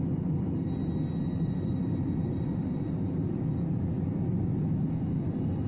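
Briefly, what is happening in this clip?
Steady cabin noise inside an Airbus A321-211: a low, even rumble of the engines and airflow.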